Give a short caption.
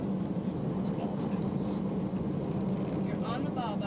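Steady cabin noise inside the Space Shuttle Columbia's flight deck during the final descent to the runway: a continuous hum and rush.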